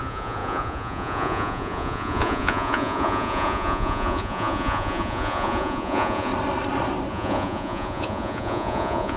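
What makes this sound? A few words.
metal parts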